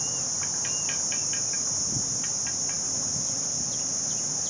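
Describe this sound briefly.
Steady high-pitched chorus of crickets or similar insects, with a few faint short chirps scattered through it.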